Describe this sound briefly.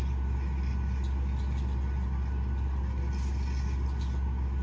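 Steady cabin noise of a Boeing 737-8 MAX taxiing: a deep, even rumble from the CFM LEAP-1B engines at low power and the air-conditioning, with a few steady tones over it and faint clicks now and then.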